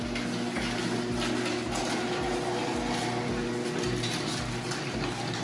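Electric garage door opener running, a steady motor hum as the door goes up.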